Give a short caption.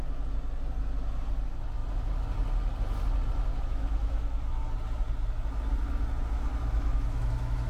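Mercedes-Benz MB-trac tractor's diesel engine running steadily.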